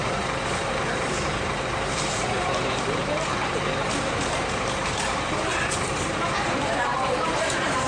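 Coach bus diesel engine idling steadily, with indistinct voices talking in the background.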